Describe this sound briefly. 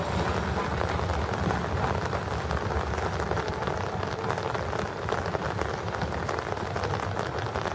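Steady hiss of rain.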